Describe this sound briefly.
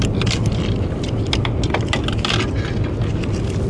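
Irregular light clicks and rattles of fishing tackle being handled while a speckled trout is unhooked over a landing net, over a low steady hum.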